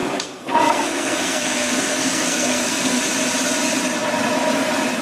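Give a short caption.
Toilet flushing: water rushing and swirling down the bowl.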